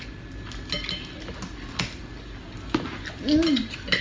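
Scattered clinks and taps of dishes and utensils at a table during a meal, with a short hummed 'mm' about three and a half seconds in.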